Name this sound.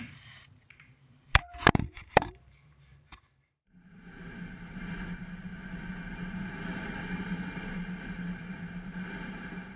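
billiard balls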